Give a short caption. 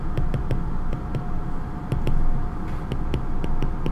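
Stylus tip tapping and clicking on an iPad's glass screen during handwriting: an irregular run of light clicks, over a faint steady tone.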